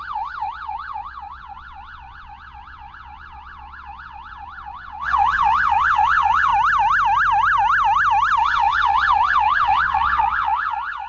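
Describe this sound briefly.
Emergency sirens: a fast yelp warbling the whole time.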